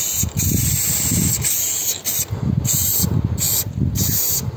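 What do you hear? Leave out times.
Aerosol spray paint cans hissing in repeated bursts, broken by many short pauses.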